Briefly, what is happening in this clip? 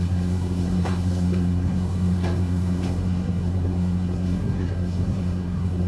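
A loud, steady low machine hum from kitchen equipment.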